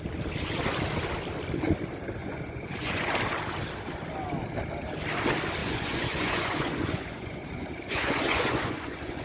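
Small waves washing against the shore in repeated surges every couple of seconds, with wind buffeting the microphone.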